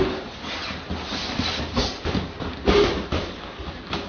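Boxing gloves landing in close-range sparring: a string of irregular sharp thuds, with a couple of short forced breaths as punches are thrown.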